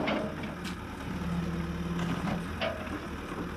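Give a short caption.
Hitachi mini excavator's diesel engine running steadily while its bucket digs and levels a soil bank, with a few short knocks and scrapes.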